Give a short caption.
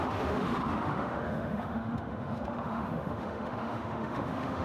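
Road traffic: a car passes close by.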